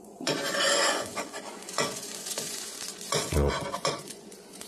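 Pancake batter sizzling in butter in a hot skillet while a metal spatula scrapes under a pancake and flips it. Sharp taps of the spatula on the pan come about two, three and four seconds in, with a dull thump just after the second tap.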